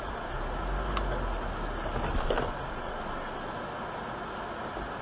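Car driving, steady road and engine noise heard from inside the cabin, swelling for a couple of seconds, with a short pitched blare about two seconds in.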